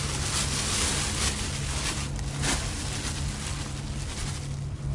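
Glutinous rice flour poured from a plastic bag into a stainless steel bowl: the bag crinkles and the powder hisses as it slides out, loudest in the first couple of seconds and then tapering off.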